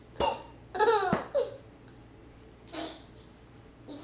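A toddler laughing in short, high-pitched bursts: a few quick giggles in the first half, then a fainter one about three seconds in.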